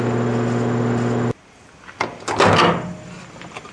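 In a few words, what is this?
microwave oven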